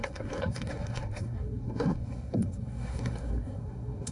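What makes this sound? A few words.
screw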